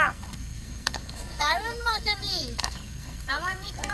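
Young children's high-pitched voices, talking and exclaiming in short bursts, with a few faint clicks and a steady low hum underneath.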